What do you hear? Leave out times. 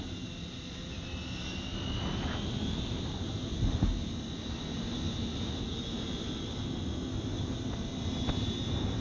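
Kawasaki ZX-25R's 249 cc inline-four engine running at steady road speed.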